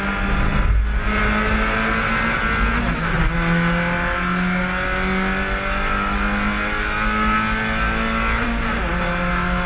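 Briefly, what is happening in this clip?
Spec Miata race car's four-cylinder engine, heard from inside the cabin and running hard under racing load. Its pitch climbs through each gear and drops sharply at each shift, several times.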